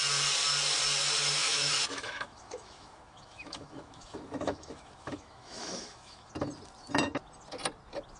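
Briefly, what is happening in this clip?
Angle grinder with a wire brush running steadily, stripping rust from an old iron handle held in a bench vise.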